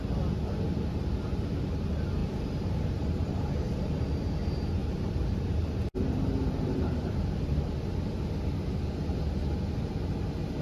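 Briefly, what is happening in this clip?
City transit buses running and pulling away past a covered platform, a steady low engine drone with engine pitch rising and falling as they accelerate. The sound changes abruptly several times, one pass after another.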